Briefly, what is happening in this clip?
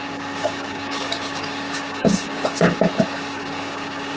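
A few small clicks.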